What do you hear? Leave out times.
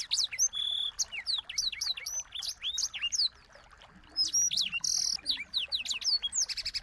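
Small songbirds chirping.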